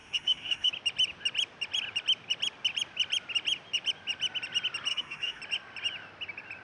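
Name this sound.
bird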